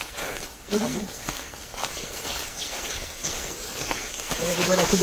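Footsteps through forest undergrowth and leaf litter: irregular crackling and rustling of twigs and dry leaves underfoot. Quiet voices speak briefly twice, about a second in and near the end.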